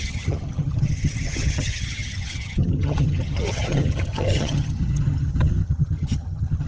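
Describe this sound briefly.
Wind gusting over the microphone and water lapping against the rocks at the shoreline, heard as irregular rushes of hiss over a low rumble.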